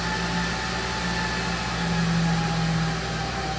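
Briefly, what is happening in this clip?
Thunder Laser Nova PLUS 35 CO2 laser cutter running while it cuts acrylic.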